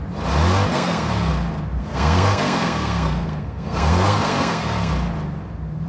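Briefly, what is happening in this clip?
Racing car engines passing by one after another, about five pass-bys in quick succession. Each one swells and falls away with a sliding engine pitch.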